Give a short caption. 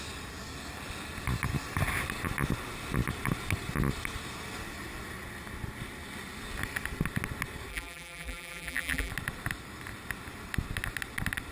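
Water slapping and splashing against a small sailboat's hull as it moves through light chop: a steady quiet wash broken by clusters of sharp splashes.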